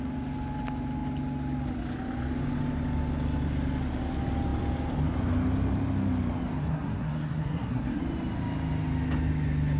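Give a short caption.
Single-deck bus engine idling steadily, with a steady low hum and a fainter higher whine that wavers in pitch. It grows gradually louder as the microphone comes up close alongside the bus.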